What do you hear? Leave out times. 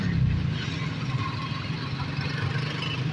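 Small motorcycle engine running steadily underway.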